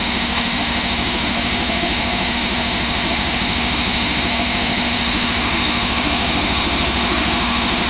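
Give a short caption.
Large sawmill bandsaw running steadily as a plank of wangkal hardwood is ripped into strips, a constant machine drone with an even hiss of cutting.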